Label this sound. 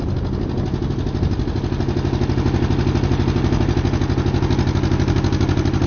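boat engine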